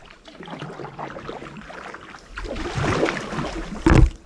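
Kayak moving on the water: a low swishing hiss of water around the hull that swells about three seconds in, then a single sharp thump near the end.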